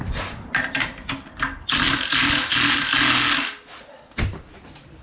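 Impact wrench hammering the retaining bolt of a mini bike's torque converter driver tight, in about four short rattling bursts two seconds in, after a few clicks as the socket goes onto the bolt.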